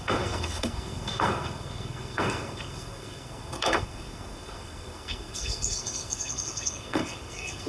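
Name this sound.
food handling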